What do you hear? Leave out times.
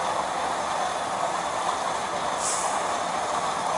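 Large fire burning.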